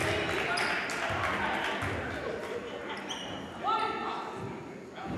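Spectators' voices and calls echoing in a large gymnasium during a basketball free throw. A basketball bounces on the hardwood court, with a short loud call about three and a half seconds in.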